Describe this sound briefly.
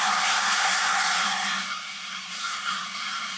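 Metal lathe turning a rough aluminium casting: a steady motor hum under the hissing noise of the tool cutting the aluminium.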